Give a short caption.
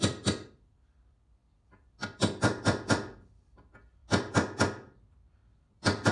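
Hand hammer striking a steel driver rod to drive a new bearing down into an outboard lower-unit gearcase until it seats.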